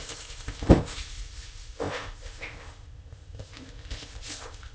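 Hands opening a sealed cardboard trading-card box: shrink-wrap and cardboard rustling, with a sharp knock about a second in and a smaller one about two seconds in. A low steady hum runs underneath.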